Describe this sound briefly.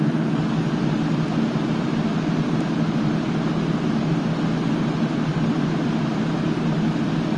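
A steady, unchanging machine hum with a rushing air noise over it.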